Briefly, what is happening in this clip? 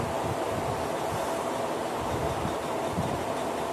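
Steady hum of an electric fan or cooling unit, holding one constant tone.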